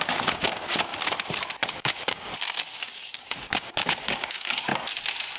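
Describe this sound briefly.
Cardboard shipping crate being torn open and pulled apart by hand.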